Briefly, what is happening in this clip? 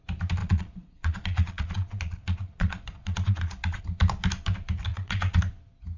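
Computer keyboard typing: quick runs of keystrokes broken by a few short pauses.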